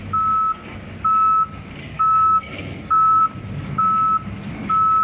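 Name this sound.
backup alarm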